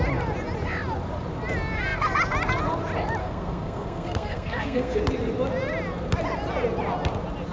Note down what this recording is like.
Politicians speech, Children are playing a game, Rode NT4+Zoom H4n